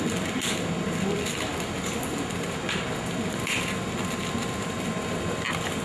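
Shiny foil gift-wrap paper crinkling and tearing as a wrapped book is opened by hand, with a few sharp crackles.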